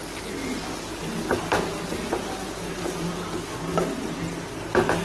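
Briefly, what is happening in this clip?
Prawns sizzling in a kadai of fried onion and tomato masala, stirred with a spatula that knocks and scrapes against the pan a few times.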